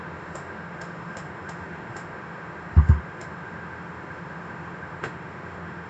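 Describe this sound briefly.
Computer mouse clicks.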